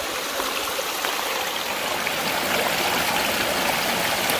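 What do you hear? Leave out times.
A small babbling brook: shallow water running and trickling over stones in a steady rush.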